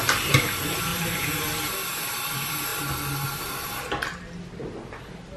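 Water from a Kohler bathroom faucet running and splashing onto the metal pop-up drain stopper in a porcelain sink, with sharp clicks in the first second as the spring-loaded stopper is pressed. The water sound cuts off suddenly about four seconds in.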